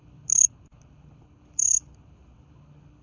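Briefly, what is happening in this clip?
A 곰귀뚜라미 cricket calling at 23 °C.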